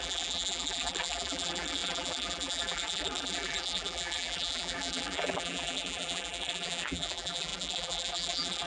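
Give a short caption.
IP Engineering 'Jane' live-steam garden-railway locomotive with oscillating cylinders running, giving a steady steam hiss.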